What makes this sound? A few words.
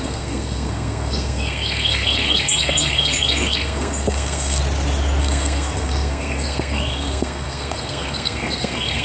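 songbird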